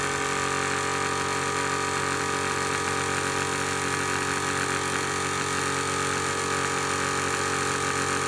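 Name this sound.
air compressor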